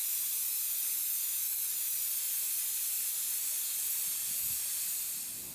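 Aerosol can of black 2X Ultra Cover paint and primer spraying in one long continuous hiss, coating a plastic vase, that stops just before the end.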